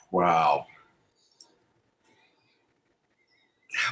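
A person's short voiced sound, like a hummed "mm", lasting about half a second, then near silence broken by one faint click.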